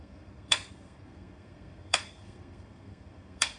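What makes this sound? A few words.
metronome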